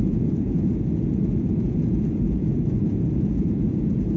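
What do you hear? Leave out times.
Steady, deep cabin noise inside a Boeing 737-800 in its climb: its CFM56-7B turbofans at climb power and the airflow over the fuselage, unchanging throughout.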